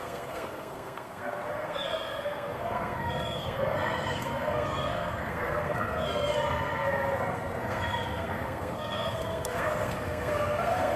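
A pack of rabbit hounds baying while running a rabbit's trail, their calls repeating about once a second from about one and a half seconds in. Baying like this is the sign that the hounds are on the rabbit's scent and in chase.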